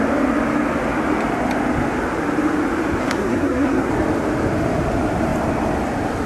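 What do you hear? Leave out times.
Boeing 777 freighter's twin jet engines running at taxi power as the aircraft rolls and turns onto the runway.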